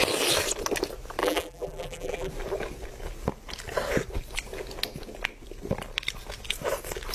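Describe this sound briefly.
A person biting and chewing glazed braised meat: a steady run of crackly, wet mouth sounds.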